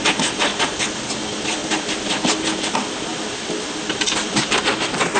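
Hand ratchet clicking in quick, irregular runs while bolts holding a van's front panel are loosened, with one sharper click about three seconds in.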